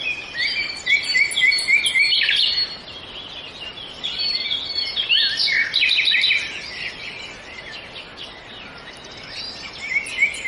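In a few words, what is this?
songbird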